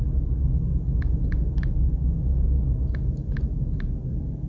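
Light clicks of digits being tapped into a phone's on-screen number keypad, about seven taps at an uneven pace, over a steady low background rumble.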